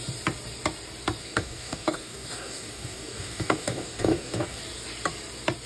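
A slotted spatula knocking and scraping against a frying pan as ground pork and onions are stirred, in irregular strokes bunched in the first two seconds and again around four seconds in. A steady sizzle of the meat frying runs underneath.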